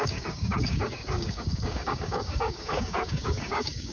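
Dog panting in quick, even breaths, about three to four a second, worked up from playing fetch.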